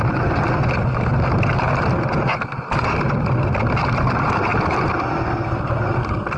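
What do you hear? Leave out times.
Wind rushing over a handlebar-mounted camera's microphone and the Calibre Bossnut mountain bike rattling over a rough dirt trail at speed. The noise is loud and continuous.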